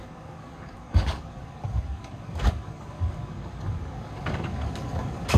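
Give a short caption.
Scattered knocks and clicks.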